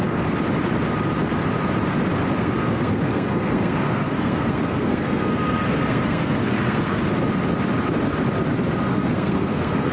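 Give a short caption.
Car driving at highway speed: steady road and tyre noise with a faint, even whine above it.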